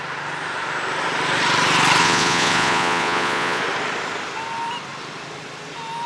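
A vehicle passing by, its noise swelling to a peak about two seconds in and then fading away. Two short, high, steady notes follow near the end.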